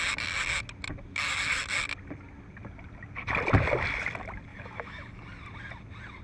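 A fishing reel's drag buzzes in two bursts as a hooked shark takes line. About three and a half seconds in, a loud splash comes as the shark thrashes at the surface beside the kayak and throws spray.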